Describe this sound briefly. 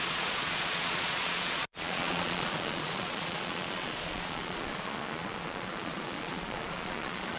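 Waterfall rushing: a steady, dense roar of falling water.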